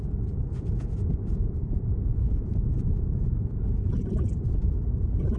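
Tesla electric car's steady low road and tyre noise heard from inside the cabin while driving.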